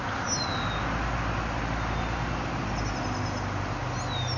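Outdoor background: small birds chirping a few times with short high calls, over a low steady hum that fades near the end.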